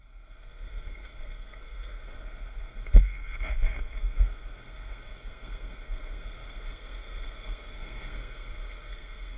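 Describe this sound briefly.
Mountain bike descending a trail, heard on the rider's camera: steady wind rumble on the microphone and the hiss of riding.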